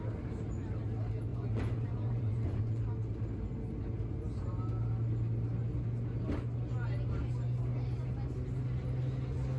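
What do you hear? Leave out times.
Heritage street tram running along its track, heard from the driver's cab: a loud, steady low hum that shifts slightly in pitch a few times, with scattered clicks and knocks. Voices talk in the background.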